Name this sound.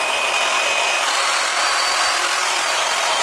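rotary polisher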